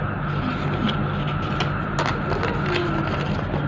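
Light, irregular clicks and rustles of hands handling a small fabric pouch with a metal zipper, the zipper teeth and pulls clicking, over a steady faint hum.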